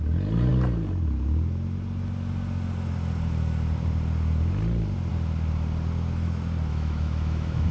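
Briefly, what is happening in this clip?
Mercedes-Benz C63 AMG (W204) 6.2-litre V8 revving hard during burnouts.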